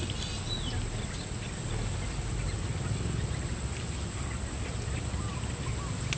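Outdoor pond-side ambience: a continuous high-pitched insect drone over a low rumble, with a few faint bird chirps and a couple of light clicks.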